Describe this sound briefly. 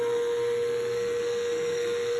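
Vacuum cleaner running steadily through its hose and round brush nozzle as it sucks small foam beads off a carpet, with a steady motor whine.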